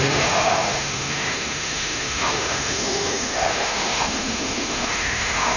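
A jet of water spray hissing steadily as it blasts mud off a plastic toy car, cutting off suddenly at the end. A low steady hum runs under it for about the first half.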